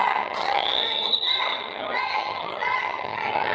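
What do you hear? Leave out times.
Volleyball being bumped and set between players on a wooden gym court.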